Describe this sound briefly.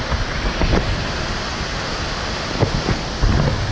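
Tall waterfall plunging onto boulders: a steady, loud rush of falling water, with scattered low thumps underneath.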